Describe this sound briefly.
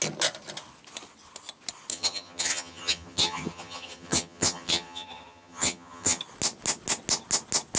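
Hand hammer striking a straight hot chisel into a red-hot square steel bar on an anvil, splitting the bar: sharp metallic strikes in short runs with pauses.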